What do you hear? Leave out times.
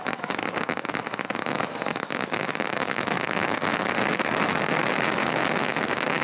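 Aerial fireworks barrage: many shells bursting in quick succession.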